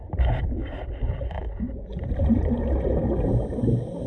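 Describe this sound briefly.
Scuba diver breathing through a regulator underwater.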